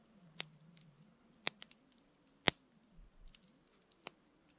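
Wood campfire burned down to embers, crackling with faint ticking and four sharp pops, the loudest about two and a half seconds in.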